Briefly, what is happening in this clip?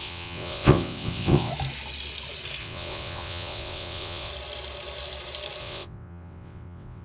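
Kitchen tap running water onto a cast iron cornbread pan in a stainless steel sink.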